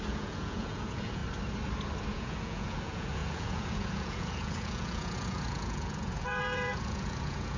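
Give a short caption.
Steady low rumble of a car's engine and traffic heard from inside the cabin in slow traffic.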